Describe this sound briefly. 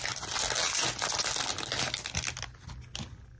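Foil wrapper of a Pokémon card booster pack crinkling and rustling as it is opened and the cards are pulled out and handled, in several crackly bursts with small sharp ticks.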